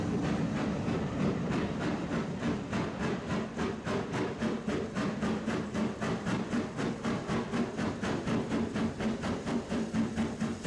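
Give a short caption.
The two-cylinder 2-10-0 steam locomotive, BR Standard Class 9F No. 92214, working a train: a rapid, regular chuff of exhaust beats over steam hiss.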